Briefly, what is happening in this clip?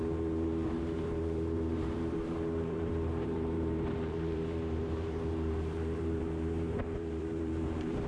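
Outboard motor of a small fishing boat running at a steady cruising speed, an even engine note over a wash of wind and water noise.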